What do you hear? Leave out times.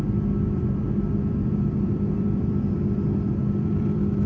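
Airbus A330 cabin noise in flight: a steady jet-engine and airflow drone with a low hum.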